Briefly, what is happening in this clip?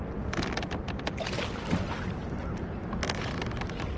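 Steady wind rumble on the microphone.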